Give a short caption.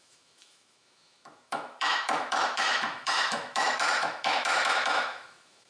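Small hammer tapping the front sight key of a 1903A3 Springfield into its sight base.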